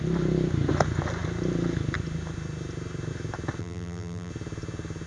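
Kawasaki KLX trail bike's single-cylinder four-stroke engine fading away as the bike rides off down a dirt track, its note growing steadily fainter.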